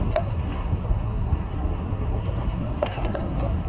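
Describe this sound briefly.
Fingers working potting mix and pieces of banana peel by hand, with a few short, sharp crackles over a steady low background rumble.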